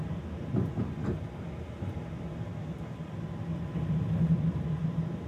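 Izukyu 2100 series electric train running, heard from inside the passenger car: a steady low rumble of wheels and running gear with a faint low hum. Two knocks from the rail joints come about half a second in, and the hum swells slightly near the end.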